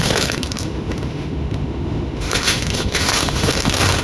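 Clear plastic drill packet crinkling as it is handled, the crackle stopping for about a second and a half, then resuming and continuing to the end.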